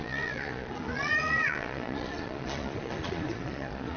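A high-pitched voice calls out twice over a steady background of crowd chatter in the hall. The first call is short; the second, about a second in, is longer and louder and rises and then falls in pitch.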